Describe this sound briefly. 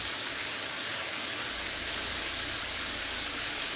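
Steady hiss-like background noise.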